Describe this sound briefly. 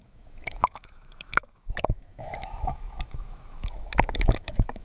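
Seawater sloshing, gurgling and splashing against a small camera held at and just under the surface, with many irregular sharp splashes.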